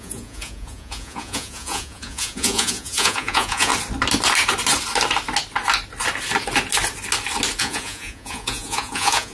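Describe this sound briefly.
Sheet of paper being folded and creased by hand.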